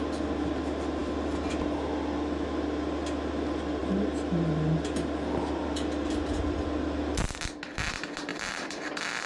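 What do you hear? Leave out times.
A steady low hum.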